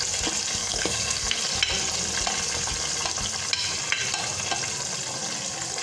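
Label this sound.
frying food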